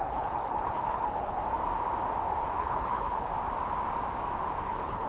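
Strong wind blowing through snow-laden forest trees: a steady rushing that swells and eases slightly in pitch.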